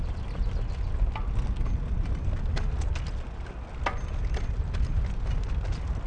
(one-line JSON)
{"title": "Rezerwat Morasko, Meteorytowa road - bumpy ride", "date": "2015-05-24 12:35:00", "description": "two bikes bouncing and clanking on a road made of uneven concrete slabs full of holes and bumps.", "latitude": "52.48", "longitude": "16.89", "altitude": "122", "timezone": "Europe/Warsaw"}